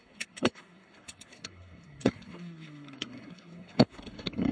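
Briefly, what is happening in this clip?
Hand tools and leather being handled on a cutting mat.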